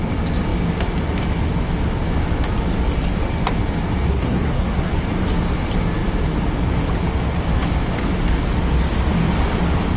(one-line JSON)
{"title": "Ascolto il tuo cuore, città, I listen to your heart, city. Several chapters **SCROLL DOWN FOR ALL RECORDINGS** - Rainy Sunday with swallows in the time of COVID19 Soundscape", "date": "2020-04-19 17:15:00", "description": "\"Rainy Sunday with swallows in the time of COVID19\" Soundscape\nChapter L of Ascolto il tuo cuore, città, I listen to your heart, city.\nSunday April 19th 2020. Fixed position on an internal terrace at San Salvario district Turin, fifty days after emergency disposition due to the epidemic of COVID19.\nStart at 5:15 p.m. end at 6:15 p.m. duration of recording 01:00:00.", "latitude": "45.06", "longitude": "7.69", "altitude": "245", "timezone": "Europe/Rome"}